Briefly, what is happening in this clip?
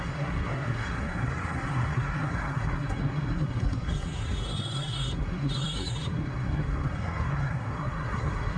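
Road traffic.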